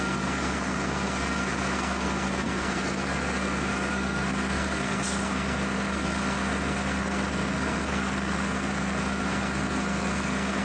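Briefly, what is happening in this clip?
Nissan UD2000 tow truck's diesel engine idling steadily, with a thin steady whine above the engine hum while the Jerr-Dan rollback bed's hydraulics lower the bed.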